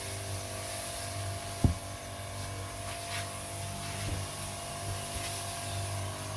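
Low steady hum, with one sharp knock about one and a half seconds in and a fainter knock later, as a plastic knapsack sprayer tank is handled.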